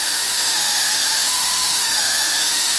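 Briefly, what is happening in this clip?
Whoop-class FPV drone's motors and ducted propellers whining steadily, the pitch wavering up and down with the throttle.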